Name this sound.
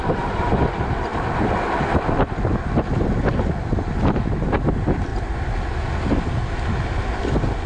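wind noise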